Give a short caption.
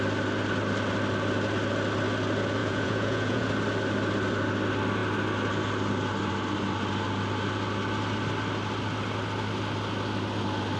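Tractor-driven wheat thresher running steadily under load, powered by the NH Dabung tractor: a constant low engine hum under the steady mechanical noise of the threshing drum and blower.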